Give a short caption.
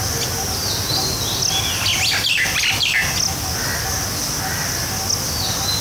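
Common tailorbird calling in clusters of short, sharp, steeply falling notes.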